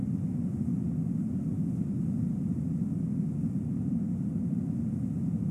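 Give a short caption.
River rapids rushing, a steady, even wash of whitewater that is deepest in pitch and never changes.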